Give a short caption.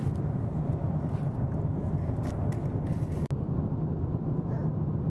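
Steady low drone of a jet airliner's cabin in flight.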